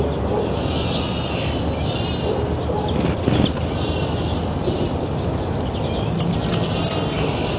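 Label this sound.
animal calls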